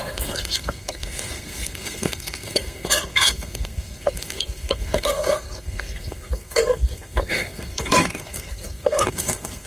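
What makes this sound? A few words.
ladle and pot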